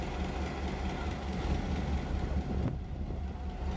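Taiwan Railway diesel-electric locomotive's engine running steadily with a deep, even hum.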